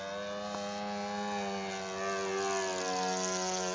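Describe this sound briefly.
Saito 82 four-stroke glow engine and 13x6 propeller of a radio-controlled Super Decathlon model plane running in flight.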